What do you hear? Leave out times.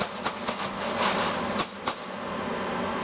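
Steady machine hum.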